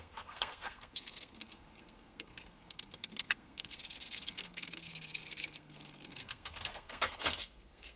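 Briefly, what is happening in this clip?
Hex key unscrewing the bolts that hold a metal corner square to a CNC wasteboard: scattered small clicks and light metal clinks.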